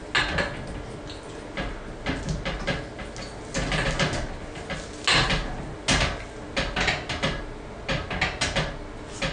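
Irregular knocks, clatter and rustling as a small dog kicks and struggles in a fabric hammock sling hung from a metal barbell while its nails are being trimmed; the sharpest knock comes about five seconds in.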